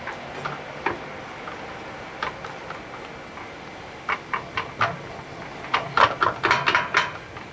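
Silicone spatula pressing and scraping thick choux dough in a pot: scattered soft wet clicks and squelches that come faster and louder from about four and a half seconds in, then the sound cuts off suddenly near the end.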